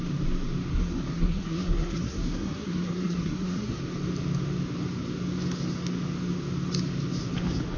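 Steady low hum in the background, with faint scattered ticks and crinkles of hands wrapping thread-seal tape around the threads of a plastic pipe fitting.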